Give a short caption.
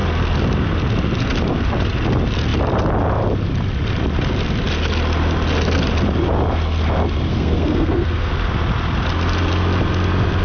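Motor scooter running steadily while being ridden: a constant low engine drone mixed with wind rushing over the microphone.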